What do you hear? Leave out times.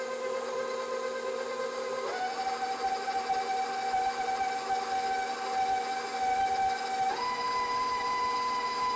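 Stand mixer motor running with its wire whisk beating cream cheese and powdered sugar. The whine steps up in pitch several times as the speed is raised.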